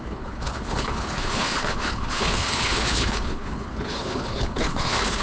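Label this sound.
rustling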